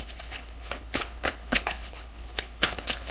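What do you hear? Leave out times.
A deck of large oracle cards being shuffled by hand, the cards slapping and flicking against each other in quick, irregular clicks.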